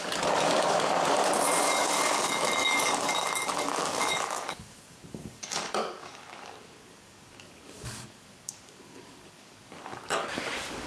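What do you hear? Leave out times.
Kitchen handling: several sharp clicks and knocks of crockery and cupboard doors.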